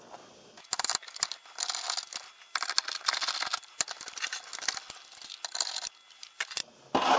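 Irregular small clicks and rustling as screwdriver bits are handled and swapped in a driver.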